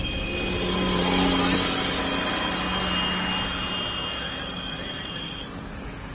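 A road vehicle running: a steady, loud noise with a low hum and a steady high whine that stops shortly before the end, with indistinct voices under it.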